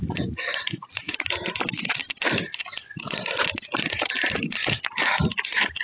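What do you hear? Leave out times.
Crackling and rustling handling noise from a clip-on microphone held in the hand, coming in irregular, closely spaced bursts.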